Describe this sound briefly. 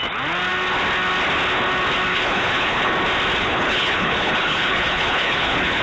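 Steady loud rush of air over the onboard camera microphone of a radio-controlled Maxi Swift model in flight in high wind.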